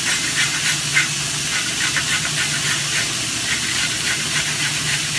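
Lion's mane mushrooms sautéing in a frying pan, a steady sizzling hiss, with short repeated rasps of a carrot being grated by hand over the pan.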